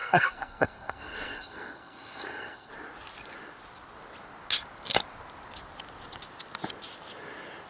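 Two sharp clicks about half a second apart from the camera being handled close up, over faint outdoor background.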